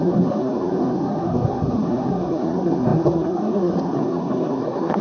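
Stock exhaust of a 2004 Mitsubishi Lancer Ralliart's 2.4-litre four-cylinder idling steadily, with no revs.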